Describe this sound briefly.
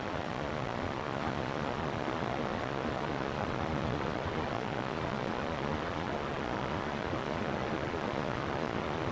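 Rushing water of a river waterfall and rapids: a loud, steady, unbroken roar.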